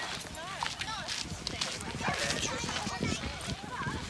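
Indistinct voices of children and adults talking in the background.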